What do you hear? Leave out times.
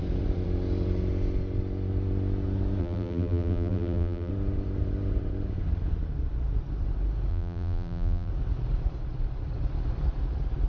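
Motorcycle engine under way.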